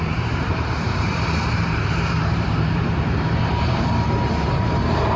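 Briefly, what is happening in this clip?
Jet aircraft engines running on the runway.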